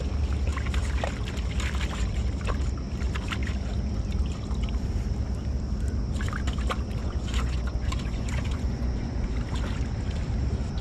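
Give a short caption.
Steady low rumble with a constant high insect drone.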